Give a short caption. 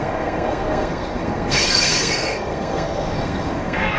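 Amtrak Amfleet passenger cars rolling past and slowing to a stop, their wheels and brakes squealing in several high, wavering tones.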